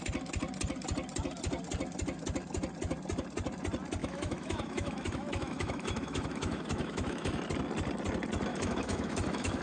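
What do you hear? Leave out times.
A 12 HP single-cylinder Lister-type diesel engine belt-driving a water pump, hand-cranked and catching.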